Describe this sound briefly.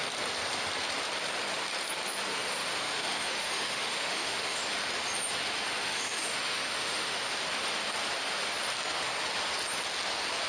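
H0-scale model train running, heard from a camera riding on its front: a steady rattling hiss of wheels rolling on the track, with small clicks over rail joints and points.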